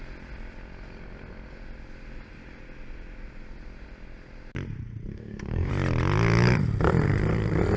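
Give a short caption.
250cc four-stroke dirt bike engine. It first runs steadily under the wind noise of a bike-mounted camera.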